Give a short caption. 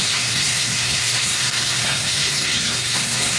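Eggs and chorizo sizzling steadily as they fry in a skillet, the grease spitting, with light clicks of a fork stirring against the pan.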